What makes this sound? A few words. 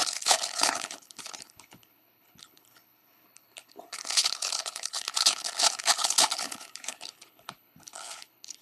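card pack wrapper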